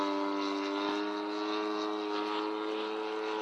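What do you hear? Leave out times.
Zenoah G-38 single-cylinder two-stroke gas engine of a large radio-controlled model plane in flight, a steady high buzzing note.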